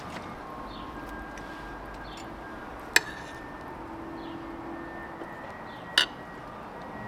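Two sharp clinks about three seconds apart, the second ringing briefly, over a steady background hiss.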